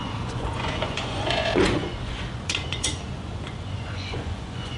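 Metal tool clicks and knocks as a spoke wrench is worked on the spoke nipples of a chrome motorcycle wire wheel. A louder knock comes about two seconds in, with a pair of sharp clicks soon after, over a low steady hum.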